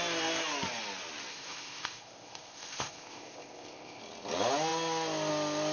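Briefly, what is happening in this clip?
Two-stroke chainsaw idling.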